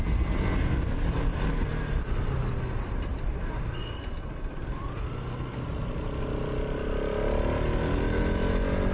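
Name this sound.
motorcycle engine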